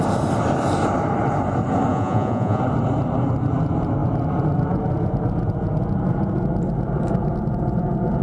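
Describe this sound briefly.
Airbus A319 twin-engine jet airliner climbing after takeoff, its engines at climb thrust making a loud, steady jet noise.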